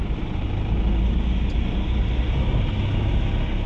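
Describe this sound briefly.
Engine and road noise of a Mahindra load carrier being driven, heard from inside its cab as a steady low rumble.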